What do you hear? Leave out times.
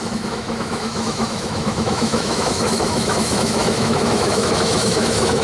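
Steam locomotive hauling a train of coaches, approaching and passing close by, its hiss and working sound growing steadily louder.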